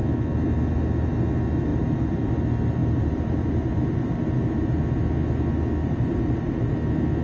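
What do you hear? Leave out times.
Steady jet engine and airflow noise in the cabin of a Boeing 737 in flight, the CFM56-7B turbofans running with a constant low hum and a few steady tones over a rush of air.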